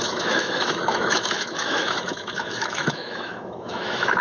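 Pig eating from a feed pan, a rapid steady crunching and munching, with a sharper knock near the end.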